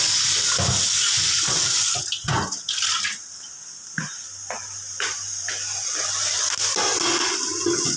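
Tap water running into a stainless steel kitchen sink, shut off about two seconds in, followed by a few light knocks.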